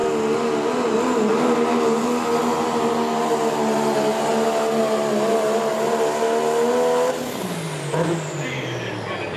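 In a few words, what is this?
diesel truck engine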